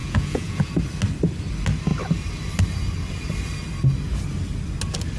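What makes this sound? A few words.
windshield scrubbing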